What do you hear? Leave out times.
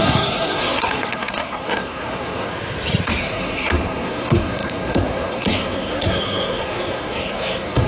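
Small wooden-handled hammer knocking apart dry clods in a heap of compost and manure.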